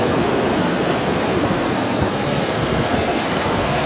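Steady wash of ocean surf breaking on the beach, with wind buffeting the microphone.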